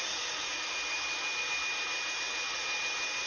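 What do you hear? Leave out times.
Handheld hairdryer running steadily: a loud, even rush of air with a high, steady motor whine.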